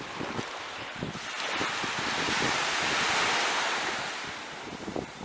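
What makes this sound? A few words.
surf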